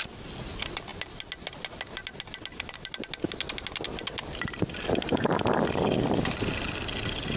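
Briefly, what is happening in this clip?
Bamboo poles being cut by hand.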